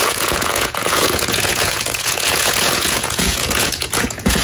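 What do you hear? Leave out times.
Thin plastic bags holding diamond-painting drills crinkling and crackling as they are handled and pulled apart. The crackle is continuous.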